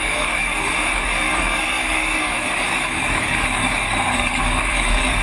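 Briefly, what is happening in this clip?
Race car engine running hard during a race, heard from inside the cockpit.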